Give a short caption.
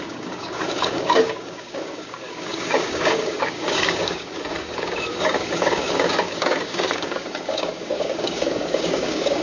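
Modified Precious Plastic shredder, driven by a 2-horsepower electric motor through a 25-to-1 gearbox, running and chewing up plastic: its rotating cutter blades crunch and crack the plastic into small flakes. A steady hum runs under many sharp, irregular cracks.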